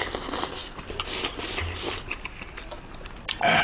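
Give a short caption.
A man chewing a mouthful of spicy stew.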